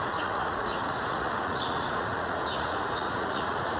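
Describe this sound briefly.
Small birds chirping repeatedly over a steady rushing background noise.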